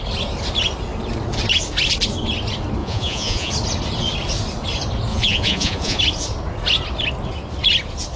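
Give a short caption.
Many small aviary birds chirping and twittering.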